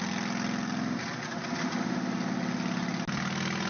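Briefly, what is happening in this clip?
Harley-Davidson Rocker C's Twin Cam 96B V-twin, fitted with an aftermarket air intake and curved chrome exhaust, running under load on a chassis dynamometer. It revs up and drops back several times.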